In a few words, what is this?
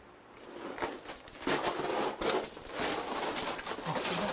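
gravel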